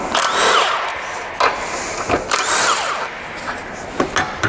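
Impact gun with a 10 mm socket undoing nuts, running in several short bursts.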